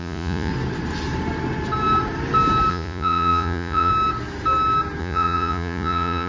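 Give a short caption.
Natural-gas automated side-loader garbage truck running.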